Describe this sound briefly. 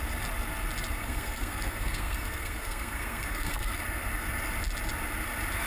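Wind buffeting the microphone of a bicycle-mounted camera at speed: a steady deep rumble, with road and tyre noise over it and a few brief knocks.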